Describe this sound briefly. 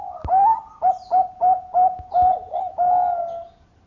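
Bangkok-type zebra dove (perkutut) cooing.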